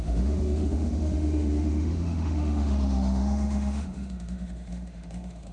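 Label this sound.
car engine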